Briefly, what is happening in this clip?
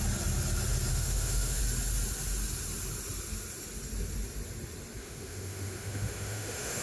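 DB class 648 (Alstom Coradia LINT 41) diesel multiple unit pulling away.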